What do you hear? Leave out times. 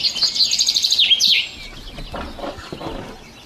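A songbird singing.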